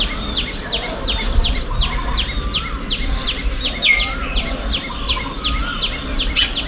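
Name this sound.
insect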